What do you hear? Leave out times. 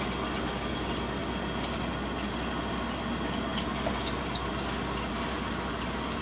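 Water running steadily.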